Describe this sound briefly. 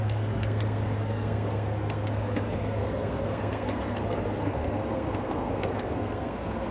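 Garden-scale model freight cars rolling past on outdoor track: a steady rumble of wheels on rail.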